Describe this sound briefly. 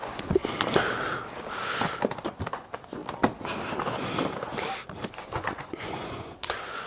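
Footsteps, rustling and small knocks of handling as a delivery bag is worked through to take out an order.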